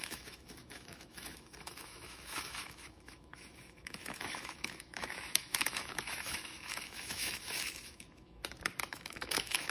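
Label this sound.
plastic bag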